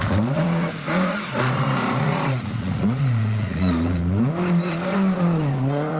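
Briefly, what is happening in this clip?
Lada VFTS rally car's four-cylinder engine revving hard under acceleration, its pitch climbing and dropping sharply at each gear change, in several passes cut together.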